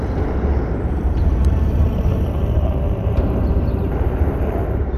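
Steady outdoor street noise with a heavy low rumble and a few faint clicks.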